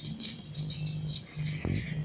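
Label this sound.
lathe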